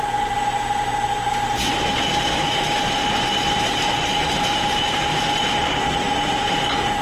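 Clausing 1500 lathe's 7.5 hp three-phase motor running on a variable frequency drive, with a steady high whine. About one and a half seconds in, a sharp click comes and a louder whirring with a higher tone joins; a few more clicks follow.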